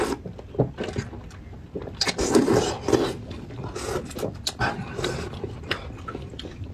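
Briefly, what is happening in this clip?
Wide flat noodles in broth being slurped up from a bowl in repeated, irregular sucking bursts, with mouth noises between them.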